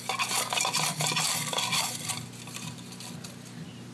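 A hand stirring through folded paper slips in a round metal tin, with a quick run of light rustles, clicks and scrapes against the metal for about two seconds before it dies down.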